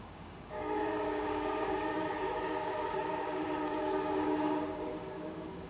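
Diesel locomotive's multi-chime air horn sounding one long blast of about four seconds, a steady chord of several notes held together, over the low rumble of a train pulling away.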